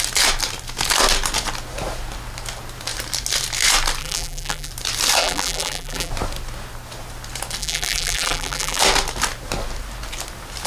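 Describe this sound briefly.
Foil trading-card pack wrappers (Panini Prizm retail packs) being torn open and crinkled.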